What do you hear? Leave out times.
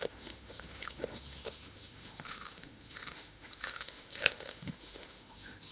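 Close-up mouth sounds of people eating: chewing and biting, with scattered short crunches and clicks.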